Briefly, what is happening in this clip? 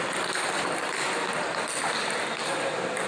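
Table tennis balls clicking off bats and tables in irregular rally strokes, from several tables at once.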